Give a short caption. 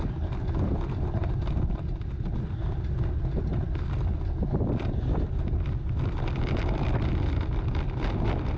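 Wind buffeting the microphone of a camera riding on a bicycle climbing slowly, a steady low rumble with a few faint knocks from the rough road surface.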